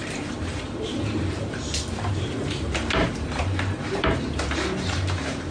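Kitchen handling sounds: two sharp knocks a little over a second apart about three and four seconds in, the first the louder, with a few lighter clicks, over a faint low hum.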